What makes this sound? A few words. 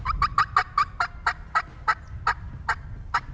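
turkey call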